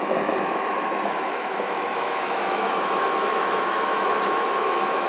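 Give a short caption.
Steady whirring fan noise with a faint high whine, from an induction cooker's cooling fan running while it heats.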